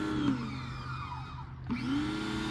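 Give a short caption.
Electric pressure washer running while its wand sprays water.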